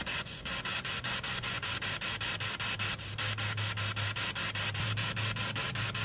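Ghost-hunting spirit box sweeping through radio stations: a steady hiss of static chopped several times a second. A low hum joins underneath about two seconds in.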